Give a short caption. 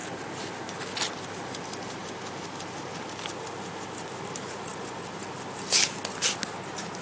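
Guinea pig chewing fresh grass: a fast run of small clicks from its teeth.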